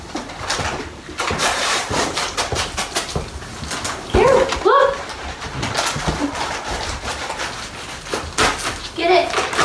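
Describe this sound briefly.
Wrapping paper crinkling and tearing in short, scattered crackles as a dog rips into a present, with a few brief exclamations from a person.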